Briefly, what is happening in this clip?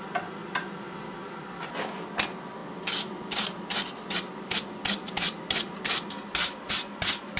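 Scattered metallic clinks and one loud clank of steel tongs and a hot steel bar being bent in a vise.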